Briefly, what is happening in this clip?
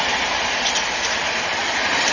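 Shiv Ganga Express passenger coaches running past at speed: a steady, loud rush of wheels on rail.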